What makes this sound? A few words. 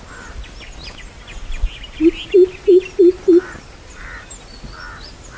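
coucal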